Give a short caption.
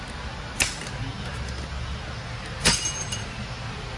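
Metal parts clinking inside a truck transmission's cast case as it is taken apart by hand.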